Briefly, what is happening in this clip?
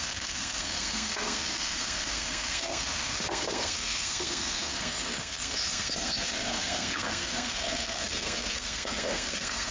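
Food sizzling in an oiled wok as it is stirred with a spoon.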